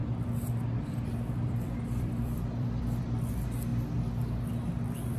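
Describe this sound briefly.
A steady low hum.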